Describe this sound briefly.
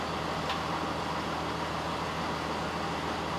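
Farm tractor's diesel engine running steadily while its hydraulics fold the wings of a mounted spring-tine harrow.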